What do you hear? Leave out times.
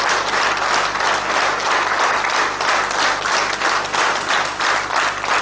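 Audience in a hall applauding.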